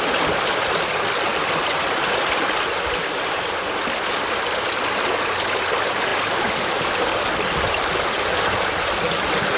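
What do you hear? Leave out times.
Shallow rocky stream flowing over stones and down a small cascade: a steady, even rush of water that does not change.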